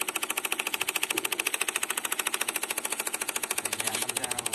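Miniature engine of a model corn-sheller vehicle running with a rapid, even beat.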